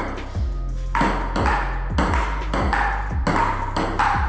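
Table tennis rally: the ball struck back and forth with paddles and bouncing on the table, a sharp tick about twice a second, each with a short ringing echo, over a steady low hum.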